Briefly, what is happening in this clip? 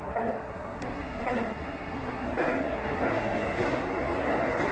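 Electric passenger train running at speed, heard from inside at the front of the train.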